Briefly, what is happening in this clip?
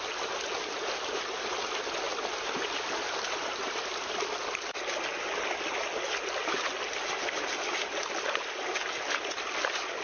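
Shallow stream running over rocks, a steady rushing flow.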